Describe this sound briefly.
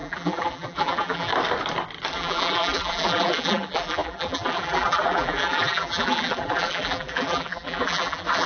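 Clear plastic bag crinkling and rustling as it is handled, with many small irregular clicks.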